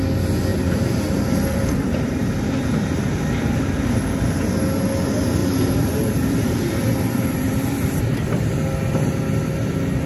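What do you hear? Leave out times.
Sumitomo hydraulic excavator's diesel engine running steadily under working load, its note growing louder and easing off at intervals as the hydraulics work.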